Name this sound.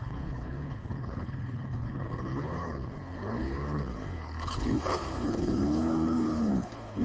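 motorcycle engine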